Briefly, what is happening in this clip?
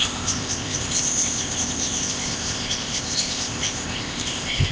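Several wetland birds calling together: chirps, trills and runs of repeated high notes over a steady low hum.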